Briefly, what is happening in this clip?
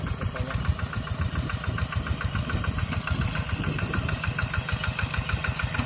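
Quick G1000 two-wheel hand tractor's single-cylinder diesel engine chugging steadily under load as the tractor pulls a moldboard plough through wet paddy mud.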